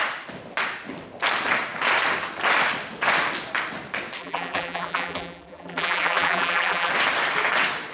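A group of people clapping their hands: scattered, uneven claps at first, then about five and a half seconds in, everyone claps at once in a dense burst of applause lasting about two seconds.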